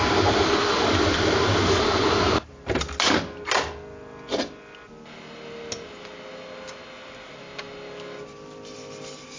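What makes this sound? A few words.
3D print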